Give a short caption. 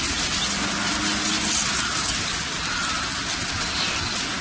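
Outdoor ambience at the water's edge.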